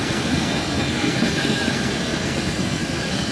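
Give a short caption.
Freightliner locomotive-hauled container train passing through a station at speed: a steady rolling rumble with wheel noise and a low hum from the long rake of container flat wagons.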